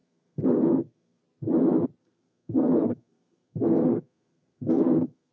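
Recorded heart sounds of severe pulmonary stenosis: with each beat, about one a second, a long ejection systolic murmur runs up to the second heart sound, whose pulmonary component is weak and hard to hear. A faint steady hum lies between the beats.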